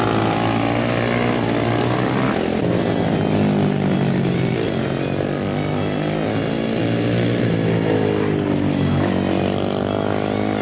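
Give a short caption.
Honda Grom mini bikes' single-cylinder four-stroke engines running hard on a race circuit.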